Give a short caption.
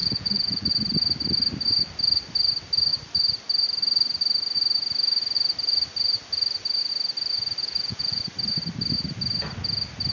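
Crickets trilling steadily on one high pitch, broken now and then by short gaps.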